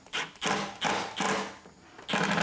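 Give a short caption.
Small red cordless driver on its lowest setting running a screw into a plastic headlight housing.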